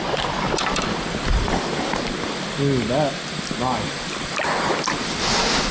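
Shallow river water lapping and sloshing while a smallmouth bass is handled in and lifted out of a landing net, with a few sharp clicks and taps from the handling. A faint short voice sound comes about halfway through.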